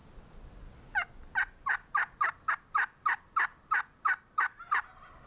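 A loud, steady series of about thirteen turkey yelps, roughly three a second, each note breaking downward from high to low. It starts about half a second in and stops about a second before the end.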